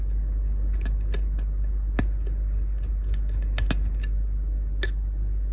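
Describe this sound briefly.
Screwdriver turning a small machine screw that holds a power transistor to its metal heatsink.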